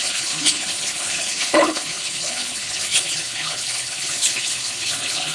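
Hilsa fish frying in hot oil in a kadai, a steady sizzle. Over it come a few sharp clicks about a second apart, the strongest about one and a half seconds in, as taro stalks are cut on a boti blade and the pieces drop into a steel bowl.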